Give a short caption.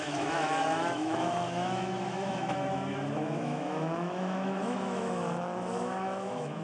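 A pack of rallycross cars racing together, several engines revving and dropping in pitch at once as they brake, shift and accelerate through a corner.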